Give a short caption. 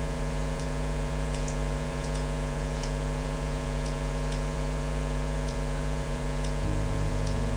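Steady electrical hum with faint scattered ticks: the background noise of a webcam microphone.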